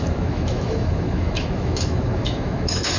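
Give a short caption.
Someone chewing a mouthful of braised fish head: faint wet mouth clicks and smacks.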